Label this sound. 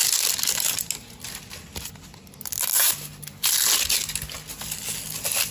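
packaging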